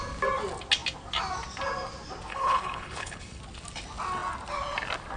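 Hens clucking in short, scattered calls, with two sharp clicks about a second and about two and a half seconds in.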